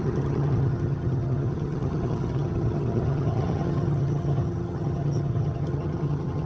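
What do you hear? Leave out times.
Ford TW-series tractor's six-cylinder diesel running steadily under load while pulling a field cultivator, heard close to its vertical exhaust stack.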